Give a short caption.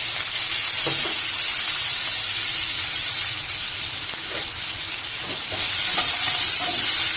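Chopped onions frying in hot oil with a steady sizzle, while a spatula scrapes and taps against the non-stick pan at irregular intervals as they are stirred.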